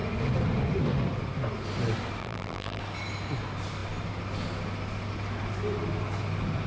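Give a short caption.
Dining-room ambience: a steady low hum.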